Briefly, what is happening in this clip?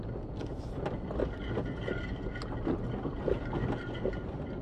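Jeep Wrangler Rubicon JK crawling slowly over a rough dirt track, heard from inside the cab: a steady low engine and road rumble with scattered knocks and rattles from the bumps.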